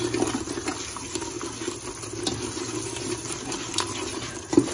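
Thick masala paste bubbling and spluttering in a pot while a wooden spoon stirs and scrapes through it, with a single knock near the end.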